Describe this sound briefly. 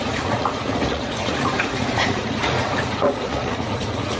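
Bathwater splashing and being scooped and poured with a plastic cup over a wet dog in a bathtub.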